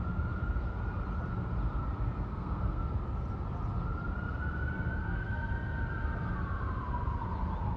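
A siren wailing slowly, its pitch drifting gently upward and then falling away over the last couple of seconds, over a steady low city rumble.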